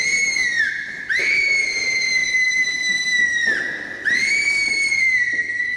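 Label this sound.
whistle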